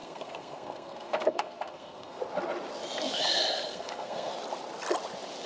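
Small waves lapping against a kayak hull in a breeze, with a couple of sharp knocks about one and a half seconds in and another about five seconds in.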